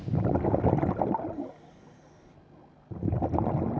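Underwater bubbling and gurgling of a scuba diver's exhaled breath venting from the regulator, in two bursts with a quieter pause of about a second and a half between them.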